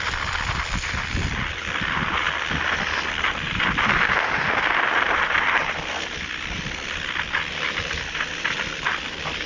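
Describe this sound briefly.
Wind buffeting the microphone in irregular low rumbles.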